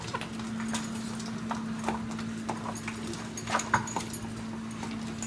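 Two miniature schnauzers eating dry kibble from their bowls: irregular short crunches, licks and knocks of the bowls on the floor, over a steady low hum.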